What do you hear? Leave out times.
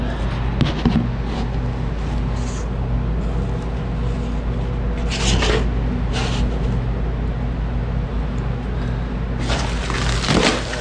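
A cardboard box and plastic shrink wrap being handled: scattered rustles and knocks.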